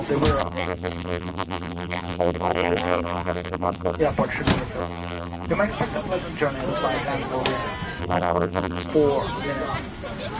Boarding passengers on the plane in Hong Kong Airport
Aeroflot aircraft cabin interior, Hong Kong International Airport, boarding passengers. Route HKG-SVO, Boeing 777-300ER. October 2016.
ZOOM H2n MS mode
airliner, cabin, hong-kong, interior